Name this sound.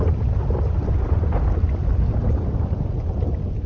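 thunder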